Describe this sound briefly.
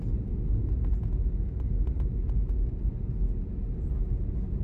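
Airbus A320 airliner on its takeoff roll, heard from inside the cabin beside the wing-mounted engine: a steady, loud low rumble of engine and runway noise with a faint steady hum over it.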